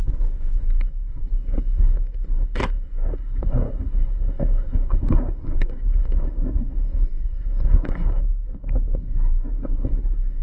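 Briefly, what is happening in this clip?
Windsurf board planing fast over choppy water: a constant heavy wind rumble on the microphone, with frequent splashes and slaps of water against the board.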